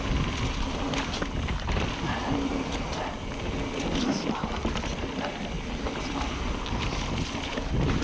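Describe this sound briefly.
Trek Fuel EX 9.8 29 mountain bike riding a dirt trail: a steady rush of wind on the microphone and tyre noise, broken by frequent short rattles and knocks from the bike over rough ground.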